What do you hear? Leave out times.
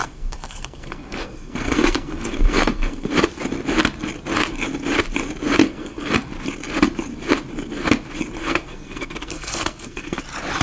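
Close-miked biting and chewing of powdery ice.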